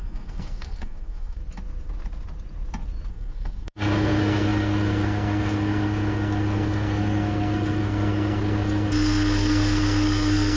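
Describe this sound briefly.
Car cabin rumble with small rattles while driving a rough track.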